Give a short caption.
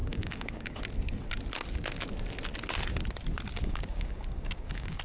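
Wind buffeting the microphone in a heavy, steady rumble.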